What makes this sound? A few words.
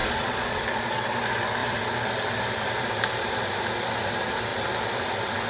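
sizzling steak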